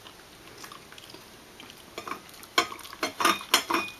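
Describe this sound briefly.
A basenji eating from a stainless steel bowl: irregular chewing, licking and smacking, with sharp clicks and clinks of the metal bowl.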